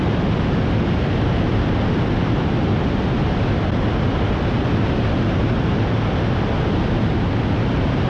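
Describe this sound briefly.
A Europa light aircraft in level cruise: a steady rush of wind on an externally mounted microphone, with the engine and propeller droning underneath.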